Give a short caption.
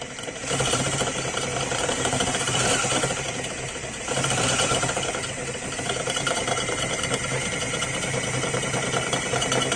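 Electric drill running a 14 mm masonry bit through a ceramic toilet-tank lid, with spray lubricant on the cut, to enlarge the hole.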